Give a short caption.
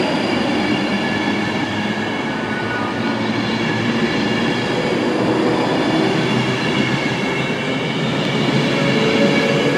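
Avanti West Coast Class 390 Pendolino electric train pulling out along the platform, with a steady electric whine over rumbling wheels and a couple of swells as coaches pass.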